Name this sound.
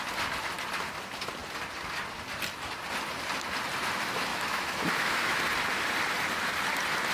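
hiss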